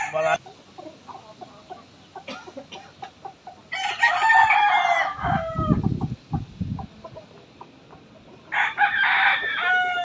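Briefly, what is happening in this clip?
Roosters crowing again and again.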